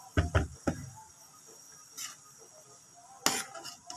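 A metal spoon clinking and knocking against an aluminium wok: three quick knocks about half a second in, then another knock near the end.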